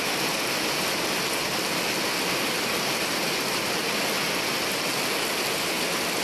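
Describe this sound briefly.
Steady heavy rain falling on wet paved ground, a dense, even hiss.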